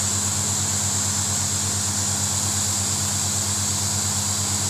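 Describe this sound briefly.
An engine running steadily with a fast, even low pulse, under a constant high hiss of air and spray from a hose pushed down into the ground. The hose is blowing a column of spray up out of the hole, the way a borewell is flushed with compressed air.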